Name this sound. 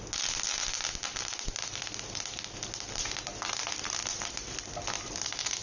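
frying oil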